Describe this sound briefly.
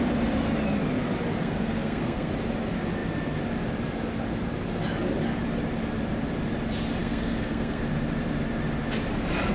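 Scania L113CRB bus's rear-mounted 11-litre six-cylinder turbo CNG engine and ZF five-speed automatic gearbox, heard from inside the passenger cabin. The engine drones steadily.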